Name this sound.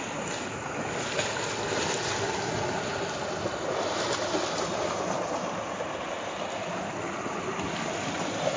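stream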